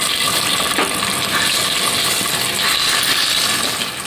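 Peeled boiled eggs sizzling as they go into hot oil in an open pressure cooker, with a light knock about a second in; the sizzle fades near the end.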